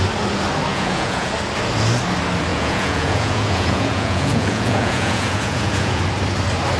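Diesel racing truck engine running at a steady low drone under a dense rushing noise.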